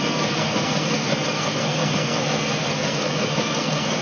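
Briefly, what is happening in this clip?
BMW M62B44TU 4.4-litre V8 idling with a freshly fitted timing-chain tensioner. The only noise left is a ticking on the left side of the engine.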